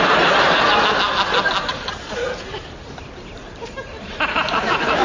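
Studio audience laughing at a joke. The laughter fades out about two and a half seconds in, and a second wave of laughter starts near the end.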